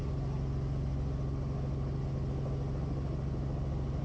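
Helicopter engine and rotor running with a steady low drone, heard from inside the cabin.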